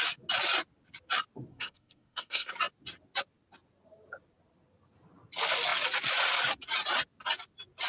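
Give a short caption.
Newspaper being torn by hand into small pieces for papier-mâché pulp.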